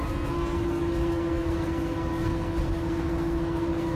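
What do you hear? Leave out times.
Alexander Dennis Enviro 400 double-decker bus heard from inside while under way: a steady low diesel rumble with a high turbo whine on top, its pitch shifting slightly a few times.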